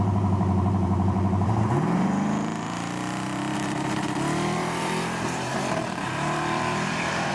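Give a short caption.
Twin-turbo Fox-body Mustang drag car running at the starting line.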